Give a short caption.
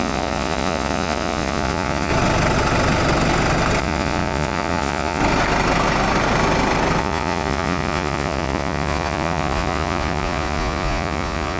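Case IH JXU 105 tractor's diesel engine running steadily as the tractor works a homemade crane carrying a jumbo bag.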